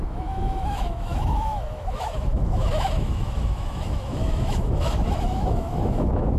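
Tyrant S quadcopter drone flying, its motors and propellers giving a thin whine whose pitch wavers up and down as the throttle changes. Heavy wind rumble on the microphone lies under it and is the loudest sound.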